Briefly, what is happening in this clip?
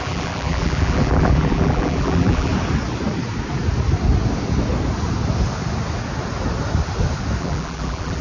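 Ocean surf breaking on a rocky reef shore, a continuous wash of waves.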